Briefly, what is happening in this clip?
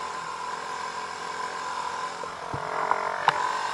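Dirt bike engine under way on a sandy trail, revving up and easing off several times with quieter stretches between surges.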